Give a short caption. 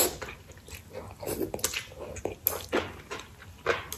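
Ramen noodles being slurped and chewed by a person.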